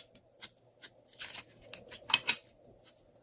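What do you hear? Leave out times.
Glossy slime squeezed, kneaded and stretched by hand, giving sharp sticky clicks and pops that come in clusters, over a faint steady background hum.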